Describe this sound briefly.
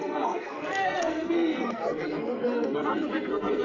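Indistinct chatter of several voices from players and onlookers.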